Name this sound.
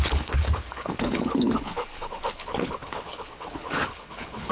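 axe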